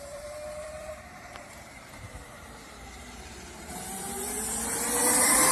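72 V, 3000 W Kunray brushless motor of an electric go-kart whining as the kart accelerates at full throttle, rising in pitch. The whine grows louder from about two-thirds of the way through, with a rush of tyre and wind noise peaking near the end as the kart passes close by.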